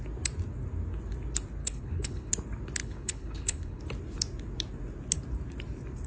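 Kitten suckling from a feeding-bottle teat: sharp wet clicks and smacks, about two or three a second, thinning out near the end, over a low steady hum.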